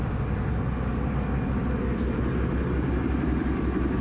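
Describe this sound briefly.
A car ferry's diesel engines running with a steady low drone and several steady hum tones, heard from the vehicle deck.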